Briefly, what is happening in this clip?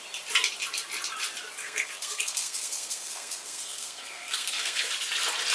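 Liquid head-gasket sealer poured slowly from a plastic bottle into a car radiator's filler neck: trickling liquid in uneven spells, with the bottle tapped now and then to work the mix out.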